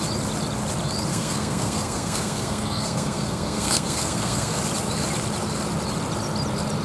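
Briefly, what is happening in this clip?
Steady outdoor ambience: a low rumble under an even hiss.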